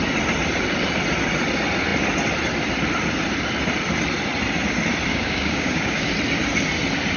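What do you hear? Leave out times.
Freight train running through.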